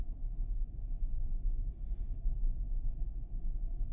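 Car's engine and drivetrain, heard from inside the cabin through a dash-mounted camera as a steady low rumble while the car rolls slowly down a ramp in reverse.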